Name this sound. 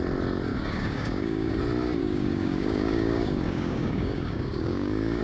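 dirt bike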